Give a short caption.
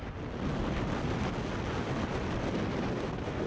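Wind buffeting an action-camera microphone at speed, over the rumble and rattle of a Santa Cruz Nomad 4 mountain bike's tyres and frame on a dirt trail descent. The noise is loud and continuous, with a few short lulls.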